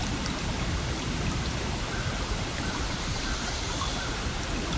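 Steady rain-like hiss of background noise, with a few faint ticks.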